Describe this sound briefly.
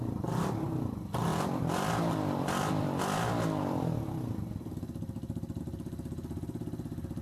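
Mash Black Seven motorcycle's single-cylinder engine, fitted with a modified air filter, idling just after starting. The throttle is blipped in short rev-ups several times.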